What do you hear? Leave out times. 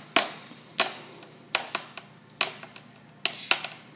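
Pet pigeon playing with a small toy in a wire cage: about a dozen irregular sharp knocks and taps as the toy is pecked and tossed against the cage, some with a short ring after them.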